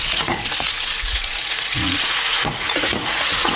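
Pasta sizzling in a hot pan with rendered guanciale fat and starchy pasta water, stirred and tossed, with sharp clicks of the utensil against the pan. The sizzling drops off suddenly near the end.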